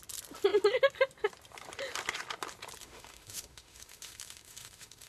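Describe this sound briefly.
Plastic candy wrappers and a plastic candy bag crinkling as small wrapped candies are handled and unwrapped.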